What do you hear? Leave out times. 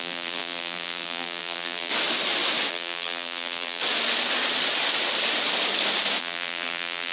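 Hail and heavy rain pouring down onto asphalt, a steady dense hiss with a few sharper ticks of hailstones striking.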